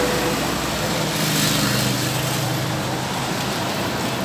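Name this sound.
background noise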